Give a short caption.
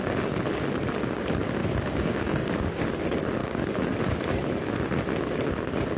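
Fireworks display.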